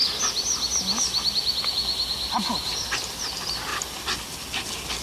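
Small birds singing in the woods, one giving a fast run of repeated high chirps over the first few seconds. A dog lets out a few short rising whines, the loudest about two and a half seconds in.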